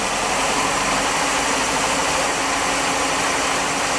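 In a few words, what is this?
car engine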